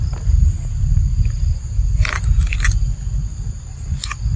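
A long-tailed macaque biting into a green mango, with a few short crunches about two seconds in. Under them are a steady high insect drone and a low wind rumble on the microphone.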